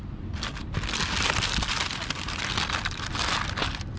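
Checkered paper liner in a foam takeout box crinkling as it is unfolded by hand. It makes a continuous crackling rustle from about a second in until near the end.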